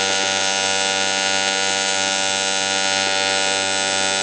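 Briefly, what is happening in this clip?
AC TIG welding arc on an aluminium motorcycle crankcase.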